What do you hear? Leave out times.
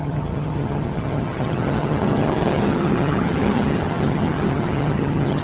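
Steady motor-vehicle noise: a low engine hum under a rushing roar.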